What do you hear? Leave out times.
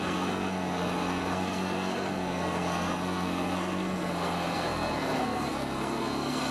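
ATV (quad) engine running as the quad is ridden through snow, its engine note rising and falling several times with the throttle.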